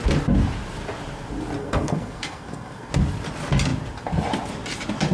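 A long cardboard tube carried crosswise in a dog's mouth knocking and bumping against door frames and walls, about eight irregular knocks.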